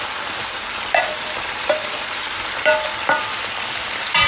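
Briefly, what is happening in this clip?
Beef, cherry tomatoes and aubergine sizzling in a nonstick frying pan while a wooden spatula stirs them, knocking and scraping against the pan many times.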